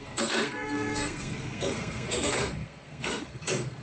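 Metal frame of a folding commode chair being worked by hand: an irregular run of clicks and clattering knocks, with a short creak early on.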